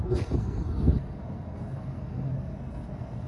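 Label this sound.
voice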